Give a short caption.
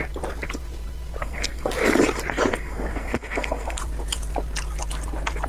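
Close-miked eating of soft, skin-on pig thigh meat: wet chewing and lip-smacking in irregular bursts, with a few sharp mouth clicks.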